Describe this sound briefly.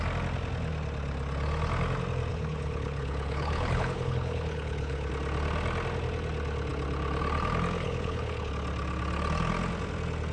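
Nuffield tractor's four-cylinder diesel engine idling steadily.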